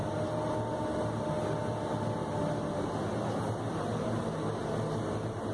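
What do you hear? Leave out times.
New Holland RG140B motor grader's diesel engine running steadily, heard from inside the cab.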